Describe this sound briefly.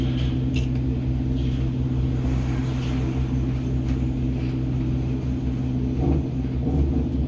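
Hamburg U-Bahn DT5 train running between stations, heard from inside the car.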